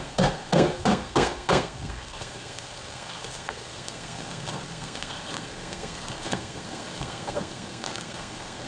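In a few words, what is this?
slime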